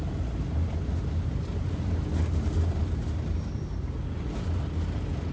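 Steady low rumble of a car driving on a rough dirt road, heard from inside the cabin: engine and tyres on the unpaved, potholed surface.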